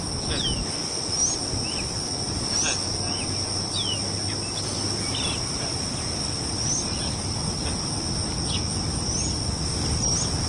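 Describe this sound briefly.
Insects chirring in a steady, high-pitched drone on two pitches, with short scattered chirps over it.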